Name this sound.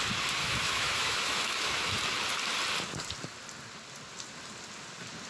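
rain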